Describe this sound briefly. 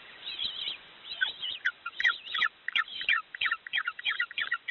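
A flock of pigeons cooing.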